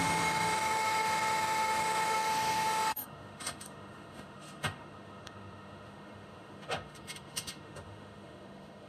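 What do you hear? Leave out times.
Milling machine spindle running, cutting an aluminium block, as a loud steady whine with several fixed tones.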